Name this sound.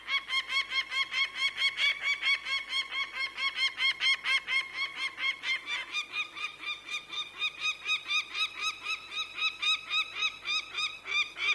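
falcon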